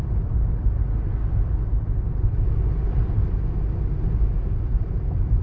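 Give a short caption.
Car cabin interior while driving on a busy road: a steady low rumble of engine and road noise, with a fainter rushing haze above it.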